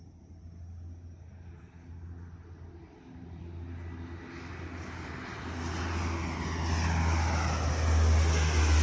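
Lockheed C-130H Hercules' four Allison T56 turboprop engines at takeoff power as it climbs out overhead. A low propeller drone grows steadily louder, with a sweeping whoosh as it nears.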